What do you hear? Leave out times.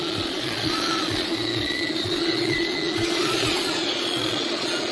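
Electric motor and gearbox of an RC rock crawler whining steadily as the truck crawls up a steep rocky slope, the whine swelling and dipping with the throttle.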